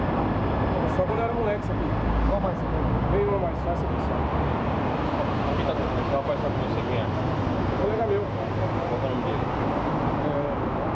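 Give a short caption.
Steady road traffic noise from a busy highway.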